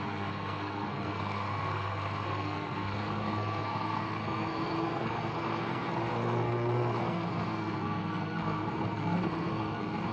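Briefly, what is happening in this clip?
Motor and propeller of a radio-controlled model airplane, heard from the onboard camera, running steadily in flight. The pitch drifts slightly up and down as the throttle and airspeed change.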